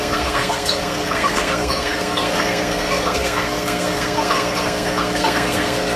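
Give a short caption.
Steady trickle of water over a constant low hum, with a couple of faint clicks.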